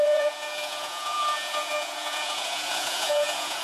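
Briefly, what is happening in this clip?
CNC router spindle cutting grooves into a wooden door panel.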